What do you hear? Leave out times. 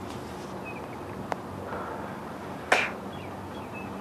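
Outdoor ambience with faint bird chirps recurring over a steady background hum, and two sharp clicks.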